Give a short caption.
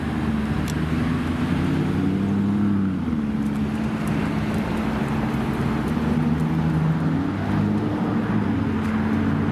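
Sports car engines in city street traffic, heard across several short clips.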